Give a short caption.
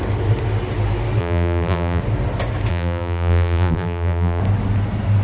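Inside an old two-speed traction elevator car: a steady low hum from the running lift.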